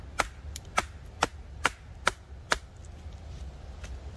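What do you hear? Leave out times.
Large knife splitting small sticks into kindling.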